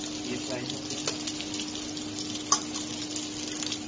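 Potato pinwheels sizzling and crackling as they fry in hot oil in an aluminium wok, with clicks of a metal spatula against the pan as they are turned, one sharper than the rest about two-thirds through. A steady hum runs underneath.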